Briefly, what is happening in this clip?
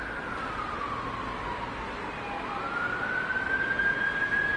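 Emergency-vehicle siren wailing.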